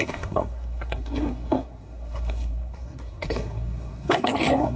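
Handling noise of a phone camera being picked up and repositioned on a counter: rubbing, taps and small clicks, with a louder clatter about four and a half seconds in.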